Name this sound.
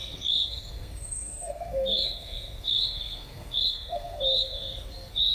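chaffinch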